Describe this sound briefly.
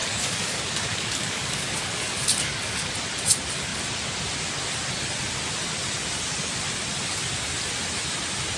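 Steady, even hiss of background noise, with a few brief faint clicks.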